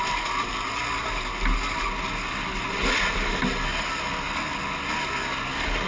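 Dirt bike engine running under way on a rough desert trail, heard from the bike's own camera with wind rushing over the microphone. A few sharp knocks from bumps in the trail, the loudest a little past the halfway point.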